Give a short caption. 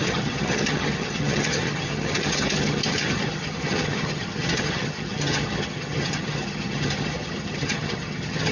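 Small square baler working behind a John Deere tractor.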